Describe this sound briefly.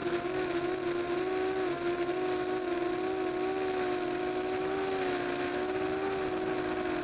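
DYS 320 FPV quadcopter's electric motors and propellers whirring in flight, the pitch wavering up and down as the motor speeds change, with a thin steady high whine above.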